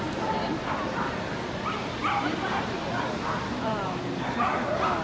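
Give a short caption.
Dogs barking, short barks repeated many times over a background of crowd chatter.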